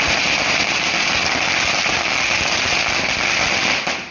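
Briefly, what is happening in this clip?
A 2,000-cracker firecracker string (a '2K wala' ladi) going off as one unbroken, rapid crackle of bangs.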